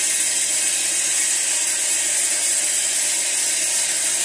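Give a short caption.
Band sawmill running, its blade cutting lengthwise through a teak log with a steady, dense rasping hiss over the machine's hum.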